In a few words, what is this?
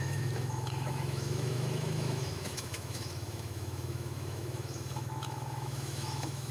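engine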